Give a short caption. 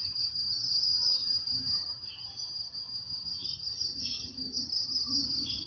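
Insects singing: a continuous high-pitched pulsing trill.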